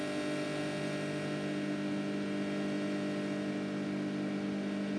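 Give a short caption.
Microwave oven running with a bag of popcorn inside: a steady electrical hum that swells and eases slightly, with no pops yet because the kernels have not started to pop.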